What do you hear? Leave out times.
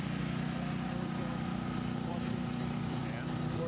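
An engine running steadily at idle close by, its note unchanging, with indistinct voices over it.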